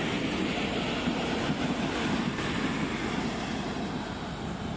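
Passenger train coaches rolling past close by, a loud, steady rush of wheel and running noise on the rails, easing a little toward the end as the last coach goes by.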